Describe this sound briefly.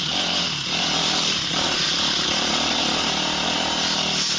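Yamaha YZ250F dirt bike's single-cylinder four-stroke engine running under way on a rough trail, its revs rising and falling continually as the throttle is worked.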